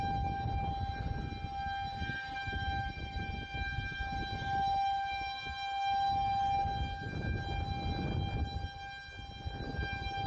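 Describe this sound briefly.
Federal Signal 2001-130 single-tone rotating electromechanical outdoor warning siren sounding a steady tone for a tornado warning. It holds one pitch without winding up or down, and swells and fades in loudness as the rotating horn sweeps past.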